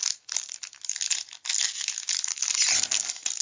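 Foil trading-card pack wrapper crinkling and crackling as it is handled and torn open by hand, growing louder a little under halfway through.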